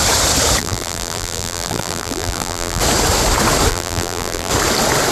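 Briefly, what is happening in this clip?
A rocky mountain stream rushing steadily over and between boulders, with a low rumble coming and going.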